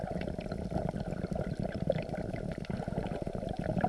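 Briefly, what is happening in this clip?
Muffled underwater wash of sea water sloshing around a camera held just below the surface by a swimmer, a steady churning noise.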